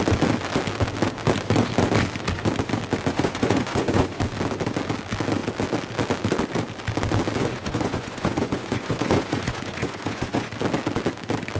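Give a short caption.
Fireworks grand-finale barrage heard close to the firing site: rapid, overlapping launches and shell bursts from mortars and cake batteries, a dense rattle of shots with no break.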